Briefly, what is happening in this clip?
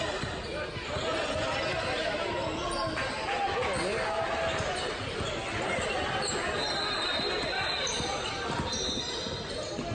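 A basketball bouncing on a hardwood gym floor during a game, mixed with the voices of players and spectators in a large hall.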